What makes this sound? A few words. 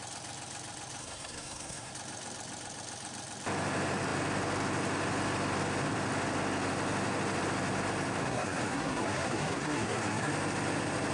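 engine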